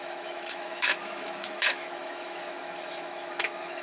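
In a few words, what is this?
water tap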